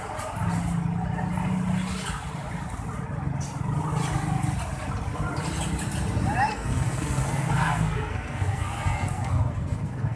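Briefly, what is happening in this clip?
Background noise of a vehicle running, with indistinct voices in the background.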